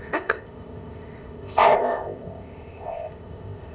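A dog barking: two quick yaps right after the start, then one louder bark about two seconds in and a faint call after it.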